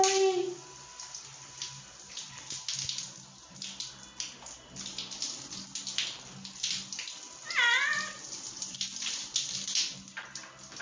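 Running water splashing over a wet kitten's fur as a hand rinses and rubs it, with scattered wet patting and rubbing noises. The nervous kitten gives a falling meow at the very start and another short one about seven and a half seconds in.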